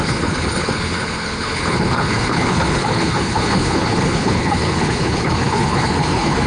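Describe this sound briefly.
Caterpillar D6T crawler dozer's diesel engine running loudly, with its steel tracks clanking as it moves.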